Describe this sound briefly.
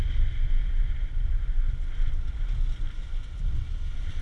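A vehicle driving on a dirt road at night: a heavy, uneven low rumble of road and wind noise on the microphone.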